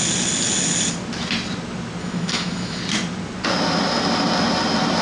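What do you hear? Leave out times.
Steady background hum and hiss, with a handful of light, sharp clicks as a Lego playing piece is handled and pressed onto a Lego game board by hand.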